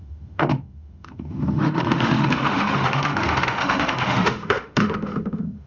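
Small plastic toy garbage truck worked along a wooden surface: a rapid mechanical whirring rattle for about three seconds, with a few sharp clicks before and after it.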